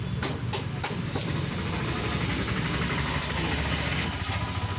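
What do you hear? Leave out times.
Occasional metal clicks and knocks as a motorcycle rear wheel is fitted back onto its axle, over a steady background of a running engine.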